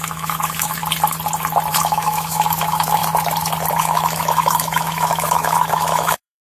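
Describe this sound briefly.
FunHom instant hot water dispenser pouring a stream of water into a mug, over a steady low hum from the machine. It grows slightly louder as the mug fills.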